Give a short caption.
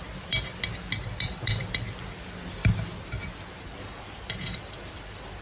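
Metal knife and fork clinking against a ceramic plate while cutting an omelet.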